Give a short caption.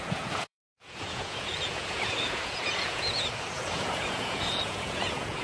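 Small waves washing over a rocky shoreline, with a steady wash of water and wind.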